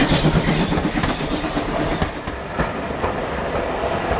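Model trains running on a model railway layout, their wheels clattering along the track. About halfway through the sound changes and drops to a quieter running noise with faint ringing tones.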